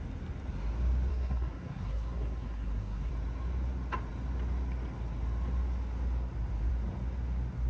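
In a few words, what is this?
wheel loader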